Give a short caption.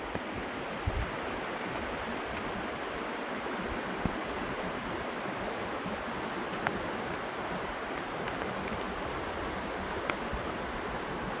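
Steady rain hiss with scattered drip ticks.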